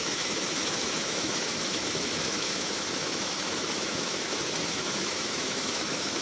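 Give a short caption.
Shallow creek water flowing and splashing over a small drop and through riffles, a steady sound.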